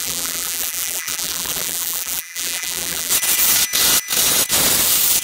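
Turning tool cutting across the face of a spinning pink ivory and Combretum schumannii blank on a wood lathe, truing up the bottom: a steady hiss of shavings broken by many brief gaps.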